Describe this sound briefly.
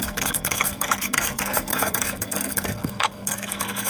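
Small metal clinks and scrapes of bolts and a spanner being worked on the bolted top flange of an electron-microscope column, with about six sharper clicks spaced through, over a faint steady hum.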